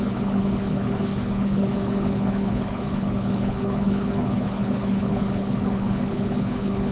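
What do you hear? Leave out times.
Steady low electrical hum with a faint, constant high-pitched whine over it: unchanging room background noise with no distinct events.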